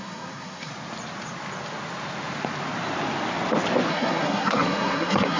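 Several short clicks and knocks from handling a car's door and interior trim, the loudest two close together near the end, over a steady background noise that slowly grows louder.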